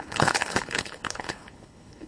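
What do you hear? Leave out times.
Peanut M&M's crunched and chewed close to the microphone.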